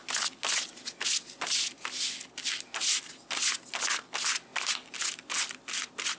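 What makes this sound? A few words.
paper rubbing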